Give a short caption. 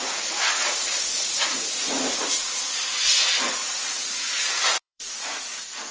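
Compressed air hissing steadily from a paint spray gun spraying 2K epoxy primer onto a sandblasted Vespa body.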